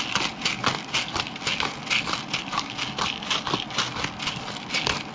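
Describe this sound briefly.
Pepper grinder being twisted to grind black pepper.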